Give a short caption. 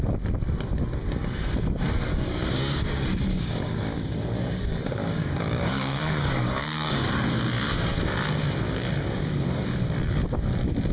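Dirt bike engines revving up and down as riders lap a motocross track.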